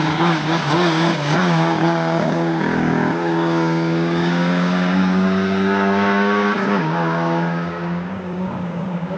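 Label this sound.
car engine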